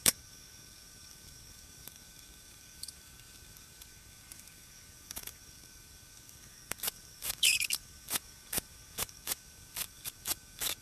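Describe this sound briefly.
Small sharp clicks of screws and small parts being handled against the console's metal fader panel. A few scattered clicks come first.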